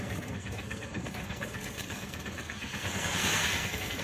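Auto-rickshaw engine running steadily with a regular pulsing chug, heard from inside the cab while riding, with a brief swell of hiss about three seconds in.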